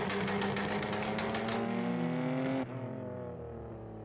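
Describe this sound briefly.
Car engine revving sounds, the pitch sweeping up and down again and again.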